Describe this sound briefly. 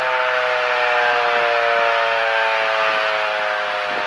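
American Signal T-128 electromechanical outdoor warning siren winding down, its chord of tones sliding slowly lower in pitch and fading.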